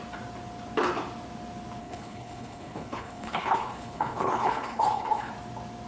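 Small clinks, taps and rattles of ceiling-fan light-kit parts and light bulbs being handled, with one sharper clack about a second in and a busier run of clatter about three and a half to five and a half seconds in, over a steady faint hum.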